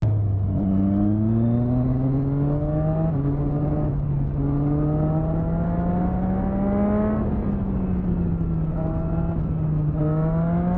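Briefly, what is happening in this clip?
Motorcycle engine heard from the rider's position, accelerating through the gears.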